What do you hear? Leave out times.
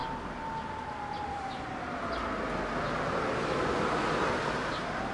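Emergency vehicle siren wailing.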